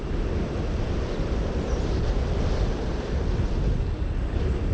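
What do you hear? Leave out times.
Airflow buffeting the microphone of a paraglider pilot in flight: a steady rush of wind noise, mostly low in pitch.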